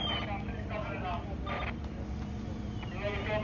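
Indistinct voices over the steady low rumble of idling fire apparatus engines, with short high sweeping tones near the start.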